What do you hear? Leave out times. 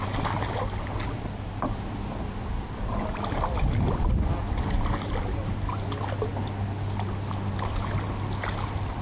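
Hooked fish splashing at the surface as it is reeled to the boat and netted.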